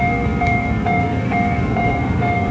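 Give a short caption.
A railway level-crossing alarm rings in a steady repeating pulse over a low rumble as a 381 series electric limited express approaches through snow.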